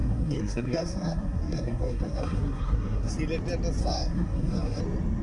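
Steady low rumble of a moving road vehicle heard from inside, with voices talking now and then over it.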